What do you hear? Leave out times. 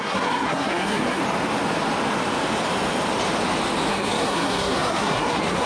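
Steady city street traffic noise.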